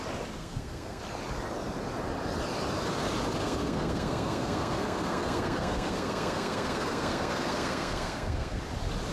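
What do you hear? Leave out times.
Sea surf breaking and washing up over the sand, with wind buffeting the microphone.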